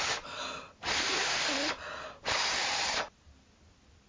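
A person blowing hard on the back of her hand three times, long breaths of air close to the microphone, to dry a swatch of liquid eyeliner. The blowing stops a little after three seconds.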